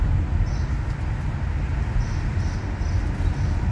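Steady low rumble of road and engine noise inside a moving car, with a few faint, short high chirps during the middle seconds.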